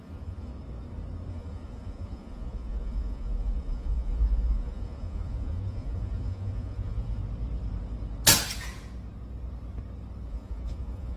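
Greyhound Leviathan PCP air rifle firing a single shot about eight seconds in: one sharp crack with a short ringing tail. About three seconds later come a few small metallic clicks as the bolt is worked, over a low rumble that runs throughout.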